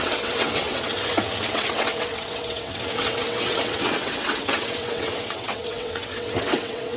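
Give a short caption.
Upright vacuum cleaner running over carpet with a steady motor whine, sucking up piles of small debris that click and rattle through it.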